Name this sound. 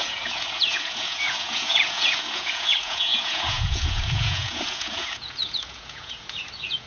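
frying pan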